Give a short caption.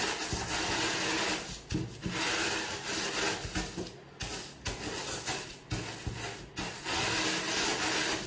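Wooden rolling pin rolled back and forth over a plastic bag of crumbs on a table, crushing them finer: repeated rubbing strokes, with a few sharp knocks along the way.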